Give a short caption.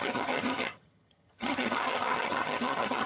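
A flat blade sawing back and forth across a thin fiberglass rod to cut it.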